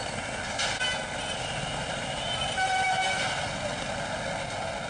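Busy street noise with a short vehicle horn honk about three seconds in, and a sharp knock a little under a second in.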